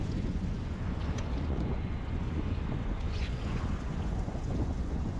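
Wind buffeting the microphone on a sportfishing boat, over a steady low rumble of the boat and the sea.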